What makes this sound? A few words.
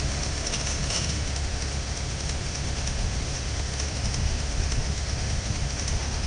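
car engine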